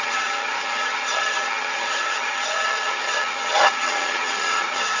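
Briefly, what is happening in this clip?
Wood lathe running with a steady whine, with sandpaper rubbing against the spinning wooden workpiece as it is sanded, giving short scratchy peaks.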